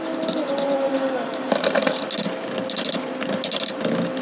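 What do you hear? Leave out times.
Sped-up sound of acrylic painting on illustration board: brush and plastic-card strokes scraping and scratching through the paint.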